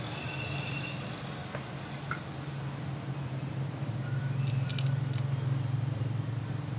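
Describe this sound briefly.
A steady low motor hum runs in the background.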